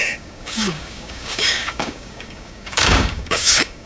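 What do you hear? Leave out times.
A woman crying: short whimpering sobs and sniffs.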